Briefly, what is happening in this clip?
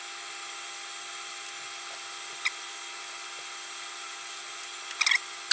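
A fume extractor fan on flexible ducting runs steadily with a hum and hiss while header pins are soldered by hand. A few short taps and clicks come at intervals.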